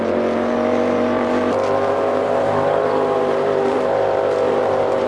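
2018 Polaris RZR Turbo S's turbocharged engine running through a straight-piped race exhaust at a steady cruising speed, with a small rise in pitch about one and a half seconds in.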